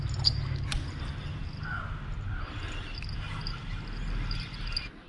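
Outdoor riverside ambience: insects chirping in a steady high pulsing trill over a low rumble, with a few short higher calls. Two sharp clicks within the first second are the loudest sounds, and everything drops away suddenly about five seconds in.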